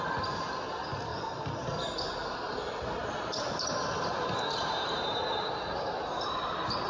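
A basketball bouncing and thudding on a hardwood court, with sneakers squeaking in short high chirps several times, over a steady murmur of spectators echoing in a large gym.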